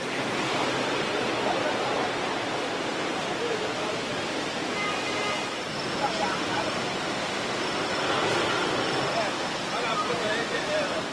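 Steady outdoor background noise, a continuous even wash with faint, indistinct voices of people in it; no engine sound stands out.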